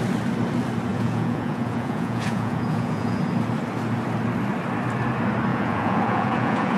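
A steady low mechanical hum, with a single sharp click about two and a half seconds in.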